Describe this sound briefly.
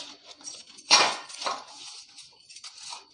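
Butter paper rustling and crinkling as it is pressed into an oiled metal cake tin, with light metallic clinks.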